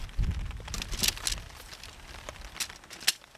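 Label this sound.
frog, nylon bag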